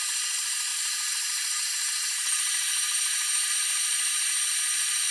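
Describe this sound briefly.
Flux Beamo 30 W CO2 desktop laser cutter at work engraving and cutting wood, its sound played at fast-forward speed: a steady high whine and hiss with several held tones.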